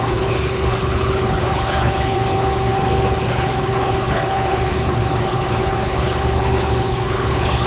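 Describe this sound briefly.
CNC turn-mill lathe running a machining cycle.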